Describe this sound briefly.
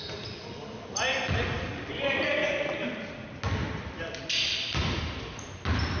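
Basketball game sounds echoing in a large indoor hall: a ball bouncing on the wooden court, short high shoe squeaks and players' voices.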